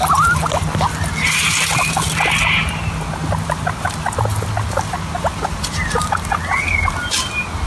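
Guinea pigs foraging in dry wood-chip mulch: faint scattered rustling and ticking with small short squeaks, and a brief louder rustle about a second in.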